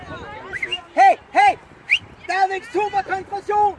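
High-pitched shouting from girls' or young women's voices on a football pitch: two loud, sharply rising-and-falling calls, a short high squeal, then a quick string of clipped shouted syllables.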